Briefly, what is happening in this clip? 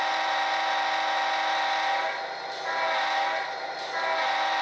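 Sound decoder in an HO-scale Athearn Genesis GP39-2 model diesel playing a locomotive air horn through the model's small speaker, blown long, long, short, long as at a grade crossing.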